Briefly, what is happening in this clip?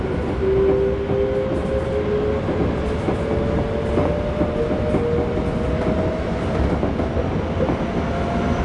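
Toei 5300-series subway car's VVVF inverter and traction motors whining inside the passenger car as the train accelerates: several tones climb steadily in pitch throughout, over the rumble of the wheels on the rails.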